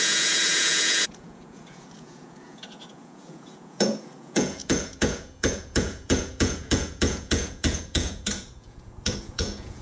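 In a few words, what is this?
drill and hammer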